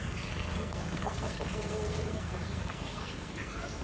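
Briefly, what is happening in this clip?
Chickens clucking faintly.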